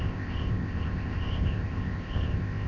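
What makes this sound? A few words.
mining excavator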